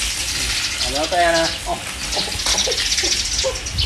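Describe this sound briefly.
Garden hose running, its stream splashing steadily onto grass and paving stones.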